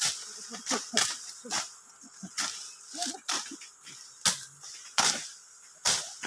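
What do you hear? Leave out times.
Machete chopping and slashing through tall grass and dry brush.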